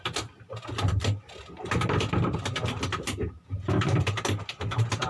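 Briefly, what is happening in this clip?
Irregular knocks and clatter from gear and the cooler being handled on a small fishing boat's deck, over a low steady hum.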